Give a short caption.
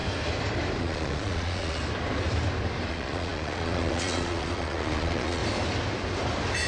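Intermodal freight train of double-stack container and trailer cars rolling steadily past, wheels clicking over the rail joints.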